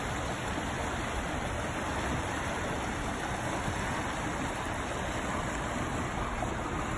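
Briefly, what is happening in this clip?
A brook running high with rain runoff, its water rushing steadily.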